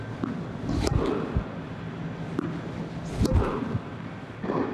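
A tennis ball struck with a racket several times at uneven intervals, each a short sharp pop, over a steady low hum.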